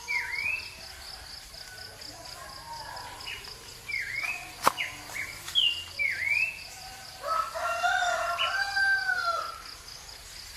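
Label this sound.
animal calls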